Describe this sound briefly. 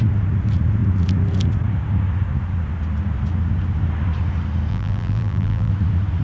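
Lifted Chevrolet Silverado pickup's engine running with a steady low rumble as the truck rolls slowly toward the microphone.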